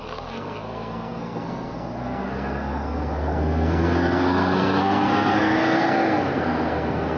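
A motor vehicle passing close by: its engine hum and tyre noise grow louder over several seconds, then the pitch drops as it goes past near the end.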